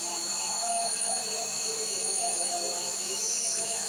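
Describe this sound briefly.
Night-time chorus of crickets: steady high trilling.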